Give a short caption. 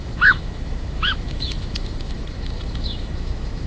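European bee-eaters giving short calls.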